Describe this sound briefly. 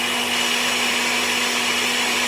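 Countertop electric blender starting up and running, puréeing a load of fresh herbs, hot peppers, onion and garlic into seasoning paste.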